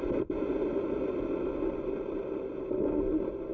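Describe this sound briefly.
Spirit box sweeping through radio frequencies, giving a steady hiss of radio static.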